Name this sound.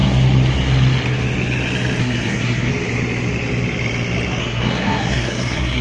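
vehicle engine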